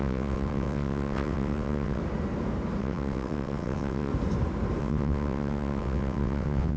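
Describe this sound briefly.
Steady low drone of a truck-mounted mobile crane's diesel engine running while it holds a suspended counterweight block on its hook.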